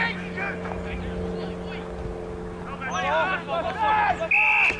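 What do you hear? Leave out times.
Players shouting during an Australian rules football contest.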